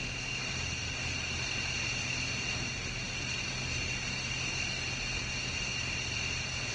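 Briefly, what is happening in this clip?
Mi-28 attack helicopter in flight, heard close up from on board: a steady drone of its twin turboshaft engines and main rotor, with a high whine held at one pitch throughout.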